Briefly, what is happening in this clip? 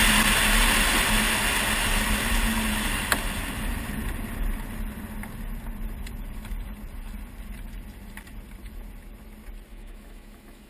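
Maserati Quattroporte engine blipped briefly.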